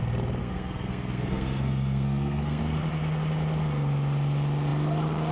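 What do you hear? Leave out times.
Diesel semi truck engine running flat out under load, pulling a weight-transfer sled.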